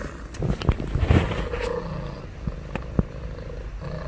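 A calico cat purring, with a few sharp knocks about a second in.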